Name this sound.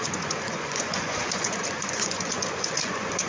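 handling noise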